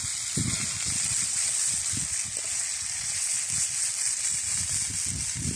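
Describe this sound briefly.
Burgers sizzling in a frying pan over a hot charcoal barbecue.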